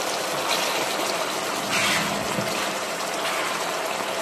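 Ground beef, onions and green pepper sizzling and bubbling in their juices in a frying pan, a steady hiss, stirred with a slotted spatula.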